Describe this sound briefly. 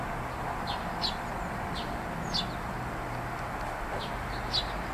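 Small songbirds chirping.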